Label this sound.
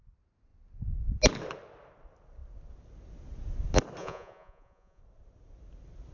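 pistol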